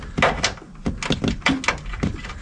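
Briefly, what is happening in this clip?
Irregular small clicks and taps of hands working a door jamb switch and its wiring into the car's door jamb.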